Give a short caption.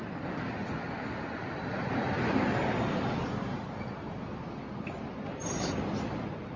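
City street traffic: a steady hum of passing motor vehicles.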